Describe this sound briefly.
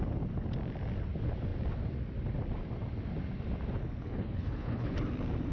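Wind buffeting a helmet-mounted microphone on a moving off-road motorcycle, steady and loud, with the bike's engine running underneath it.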